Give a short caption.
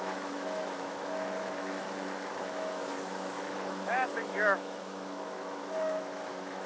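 Lawn mower engine running steadily while cutting grass.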